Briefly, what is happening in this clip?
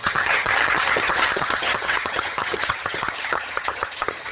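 Applause from an audience and the panel.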